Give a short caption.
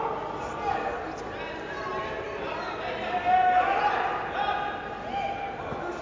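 Raised voices calling out across a sports hall during a judo bout, heard faintly and on and off throughout.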